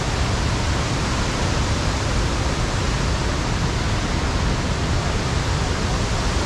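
Steady, dense rush of water from Iguazu Falls, an even noise with no breaks.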